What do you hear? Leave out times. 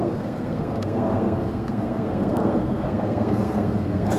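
Steady engine drone of an aircraft passing overhead.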